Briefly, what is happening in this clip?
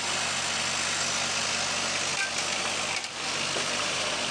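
Mini digger engine running steadily, with a few knocks as it handles the fallen trunks.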